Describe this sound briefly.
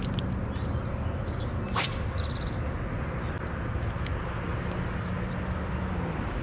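Wind buffeting the microphone on a boat's deck.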